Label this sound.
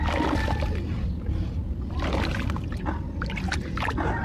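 water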